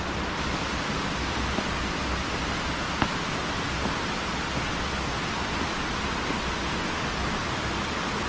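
Steady hiss of falling rain, with a couple of faint clicks.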